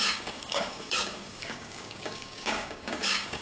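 A spoon scraping and knocking against a steel kadai while stirring a thick chicken curry with grated raw mango. About five uneven scraping strokes, each with a brief metallic ring.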